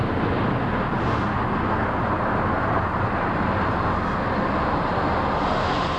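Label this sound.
naval gun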